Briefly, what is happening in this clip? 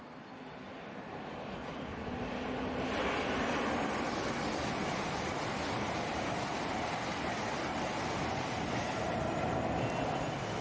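LNER Azuma high-speed train passing close by on electrified main line track.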